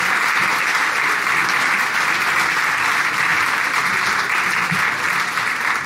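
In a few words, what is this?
audience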